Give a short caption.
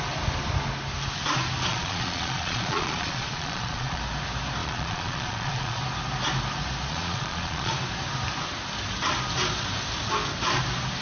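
Laminar-flow water fountains running.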